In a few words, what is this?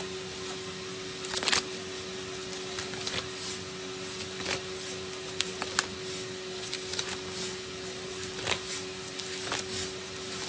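binder pages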